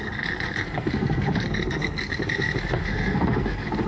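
Bats in a belfry: a dense chatter of rapid squeaks and clicks that grows busier about a second in.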